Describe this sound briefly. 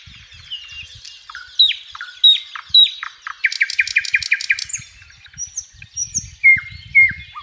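Several small birds chirping and calling, short whistled notes and sliding chirps.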